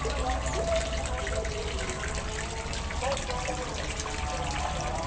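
Water trickling and dripping steadily, as from a small pond outflow or running tap.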